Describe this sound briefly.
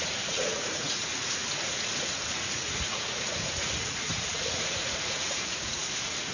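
Tap water running steadily at a mosque ablution station and splashing onto tile and the steel drain channel below as a man washes for wudu.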